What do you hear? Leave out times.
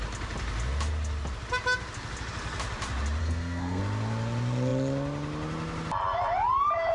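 A Honda CBR300R's single-cylinder engine runs on the move.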